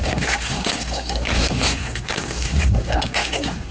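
Guava leaves and twigs rustling and crackling in short irregular clicks as a hand pushes through the branches, with faint voices in the background.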